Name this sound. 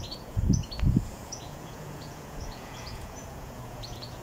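birds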